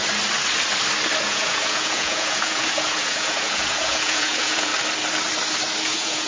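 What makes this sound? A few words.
running water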